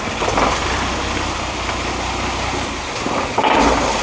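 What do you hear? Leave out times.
Long-tail boat engine running steadily as the boat cruises along a canal, with three brief loud knocks.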